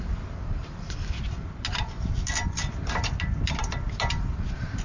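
Sharp metal clicks and clinks, several ringing briefly, as new brake pads are worked into the anti-rattle clips of a 2007 Chevy Suburban 1500's front caliper bracket, over a steady low rumble.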